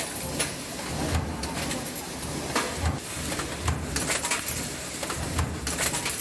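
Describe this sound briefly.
Stamping press running with an in-die pin insertion system.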